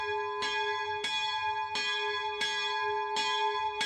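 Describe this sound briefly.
The three church bells tuned d2, f2 and g-sharp2, cast by Fischer of Trnava, start ringing.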